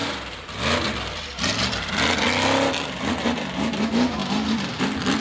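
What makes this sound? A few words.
truck engine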